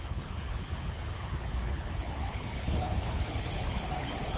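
Vintage train carriages rolling slowly past on the rails, a steady low rumble. About three and a half seconds in, a thin high wheel squeal sets in and holds.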